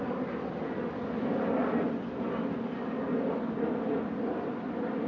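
Trinity Railway Express diesel commuter train pulling away, a loud, steady drone from its locomotive with the rumble of the cars on the rails.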